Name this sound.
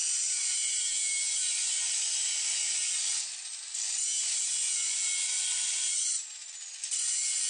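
angle grinder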